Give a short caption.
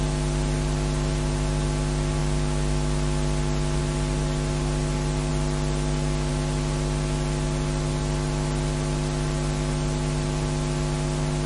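Steady electrical mains hum with a constant hiss underneath, unchanging throughout: an idle audio feed with nothing else to be heard.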